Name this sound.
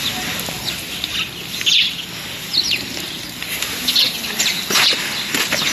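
bird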